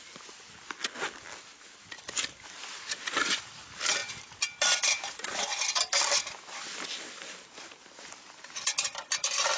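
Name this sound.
canteen cup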